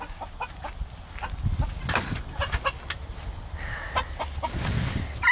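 Chickens clucking, with short scattered clucks throughout and a louder, wavering call near the end. Low rumble from the phone being handled.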